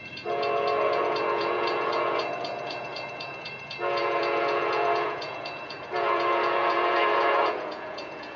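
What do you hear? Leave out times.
VIA Rail passenger locomotive's air horn sounding a series of five blasts, the last one the longest, over a steady low rumble: the warning sounded for the Greenbank Road grade crossing.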